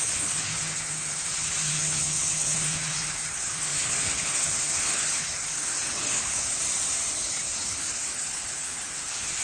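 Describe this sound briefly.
Paint being sprayed onto the lures.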